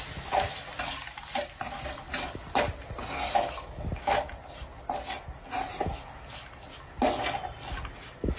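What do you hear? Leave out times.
Metal spatula scraping and clinking against a stainless steel pan in irregular strokes, stirring a dry, crumbly mix of chopped nuts, dried fruit and rose petals so it doesn't stick to the bottom.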